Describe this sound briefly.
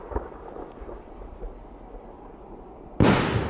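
Homemade glitter cylinder firework shell going off.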